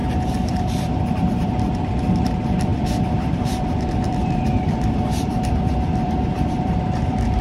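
Felt-tip pen writing on a paper workbook page: faint, short scratching strokes over a steady hum.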